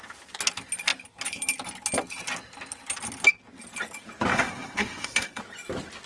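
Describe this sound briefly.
Irregular clattering: a run of short clicks, rattles and knocks.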